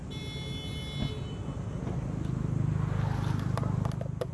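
Motor vehicle engine running steadily with a low rumble that grows louder about three seconds in, as if passing close by. A brief high-pitched ringing tone sounds near the start.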